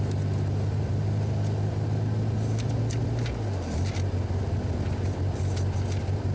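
Rally car engine idling steadily while the car stands still, heard from inside the cabin. Its pitch sags briefly about three and a half seconds in and recovers, with scattered light clicks and rattles over the hum.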